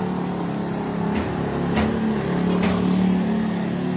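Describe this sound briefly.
A motor vehicle's engine running steadily close by, a constant hum, with several sharp clicks and clacks over it.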